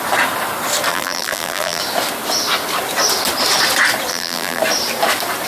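Dogs playing on a tiled floor: scattered clicks and scuffles of paws and claws on the tiles, with short high chirps recurring throughout.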